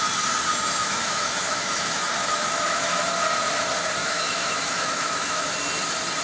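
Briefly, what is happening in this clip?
Horizontal band sawmill, with a 15 kW main motor, running its band blade steadily through a dry oak log: a continuous loud hiss of blade and motor with a steady high tone.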